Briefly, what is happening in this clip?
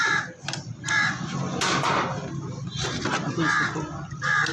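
A crow cawing over and over in short, harsh calls, with a few sharp clicks among them.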